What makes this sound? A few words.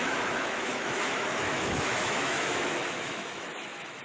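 wind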